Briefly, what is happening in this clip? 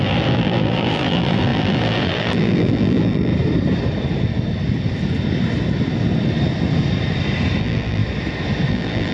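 F-16 fighter jet's engine running at taxi power: a steady high whine over a low rumble.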